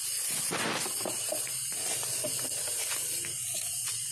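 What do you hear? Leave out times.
Grass and dry stalks rustling and crackling as someone pushes through undergrowth.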